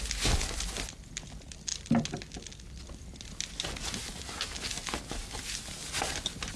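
Soft scattered footsteps and clothing rustle as people move about a room, with a soft thump about half a second in and small clicks throughout.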